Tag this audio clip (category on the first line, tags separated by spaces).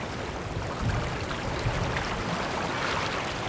Soundscapes > Nature
waves britanny sea port ocean ushant